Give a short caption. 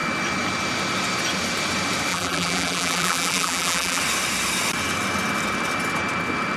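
A steady machine-like drone with a constant high-pitched whine running through it, unchanging in level.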